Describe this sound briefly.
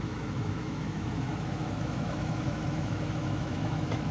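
A steady low mechanical hum.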